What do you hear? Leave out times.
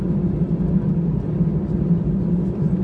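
Airbus A320 jet engines at ground idle heard from inside the cabin over the wing: a steady low drone with a faint steady whine above it, as the airliner sits or taxis slowly before takeoff.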